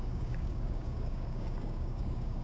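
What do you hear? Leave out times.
Wind rushing over the microphone on a fishing boat at sea, over a low, steady drone of the boat's engine.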